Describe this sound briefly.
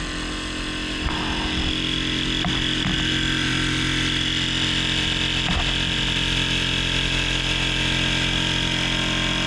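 Small tiller outboard motor running steadily, pushing the boat along.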